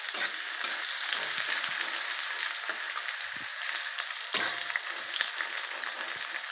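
Chopped onions sizzling in hot mustard oil in a metal kadai, stirred with a metal spatula that scrapes and taps the pan now and then, one sharper tap about four and a half seconds in.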